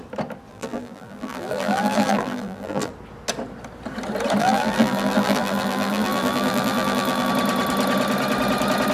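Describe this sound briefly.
Computerized sewing machine stitching a seam. It makes two short runs, its motor whine rising and falling with each.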